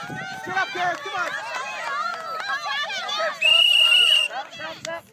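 Many children's and adults' voices call out and shout over one another. About three seconds in comes a single steady whistle blast lasting about a second, the loudest sound here, typical of a referee's whistle.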